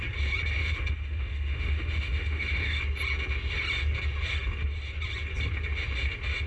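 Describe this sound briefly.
An ATV engine running steadily, as heard while riding, with a constant low hum and no pauses or speech.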